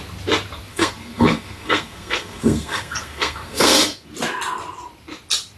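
Close-up eating sounds of two people eating pork cutlet and udon: short chewing and lip-smacking noises about twice a second, with one louder slurp about three and a half seconds in.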